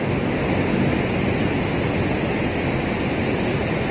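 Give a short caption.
Fast water rushing steadily through a canal sluice gate, a constant churning noise.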